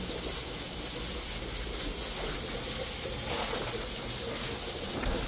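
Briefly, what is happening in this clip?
Scattered sharp knocks of a kitchen knife on a plastic cutting board.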